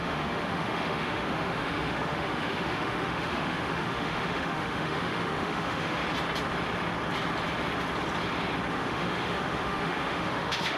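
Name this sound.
diesel locomotive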